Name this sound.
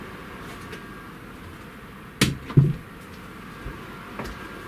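handling noise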